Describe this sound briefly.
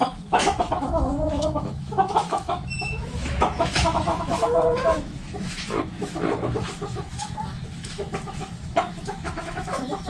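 Several hens clucking in a string of short calls, with sharp clicks among them.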